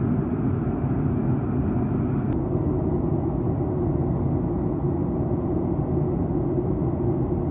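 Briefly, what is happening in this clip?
Steady cabin noise of a jet airliner in cruise, from a window seat beside the wing-mounted engine: an even, low rumble of engine and airflow. Its upper hiss shifts slightly a few times.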